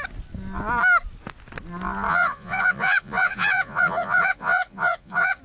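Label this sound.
goose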